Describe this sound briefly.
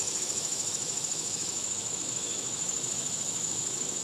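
A steady, high-pitched insect chorus.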